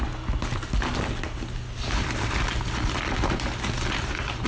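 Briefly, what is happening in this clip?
Thin clear plastic sheeting crinkling and rustling in irregular bursts as hands gather and shape it over a form.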